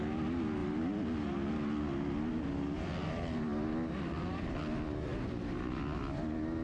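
2023 KTM SX-F 250's single-cylinder four-stroke engine running under the rider, its revs rising and falling continuously as the dirt bike is ridden round a motocross track, heard from onboard.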